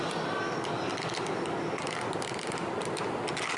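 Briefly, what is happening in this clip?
Paper pages of a printed booklet being flipped one-handed: scattered rustling and crackling.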